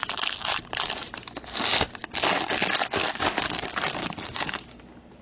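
Trading-card pack wrapper crinkling and tearing as a pack is torn open by hand, a dense run of crackles that stops about four and a half seconds in.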